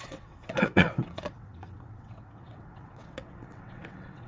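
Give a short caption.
Blue Bay Shepherd chewing a raw turkey carcass.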